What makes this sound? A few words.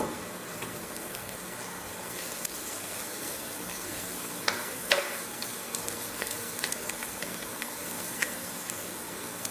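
mortar and pestle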